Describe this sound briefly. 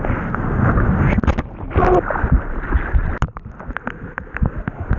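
Seawater sloshing, gurgling and splashing over a surfer's point-of-view action camera as it dips under and rides through breaking waves, with many sharp taps and knocks of water hitting the camera.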